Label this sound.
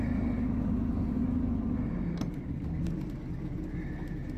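boat engine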